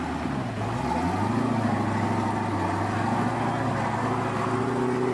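Rock-crawler buggy engine running, its revs rising about a second in and then holding steady and high while the buggy lies tipped on its side.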